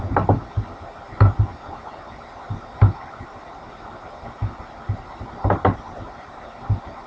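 Scattered sharp clicks from a computer mouse and keys as a schematic is edited, with a quick double click about five and a half seconds in, over faint low thumps.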